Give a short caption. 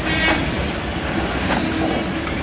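Freight cars (gondolas and boxcars) rolling slowly on the rails with a steady rumble and a few clicks from the wheels.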